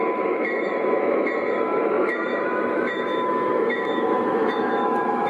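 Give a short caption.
O gauge model train running past.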